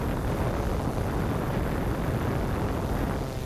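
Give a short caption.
Yuneec Typhoon G drone's rotors running in flight, heard through its own onboard camera as a loud, steady, low rushing mixed with wind on the microphone.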